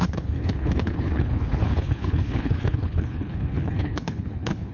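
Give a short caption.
Fireworks display going off in a continuous barrage: many sharp bangs and crackles in quick succession over a steady low rumble.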